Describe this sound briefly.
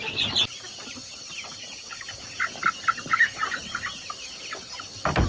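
Chickens clucking and chicks peeping.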